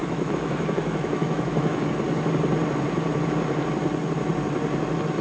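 Helicopter engine and rotor drone heard inside the cabin, steady with a fast flutter.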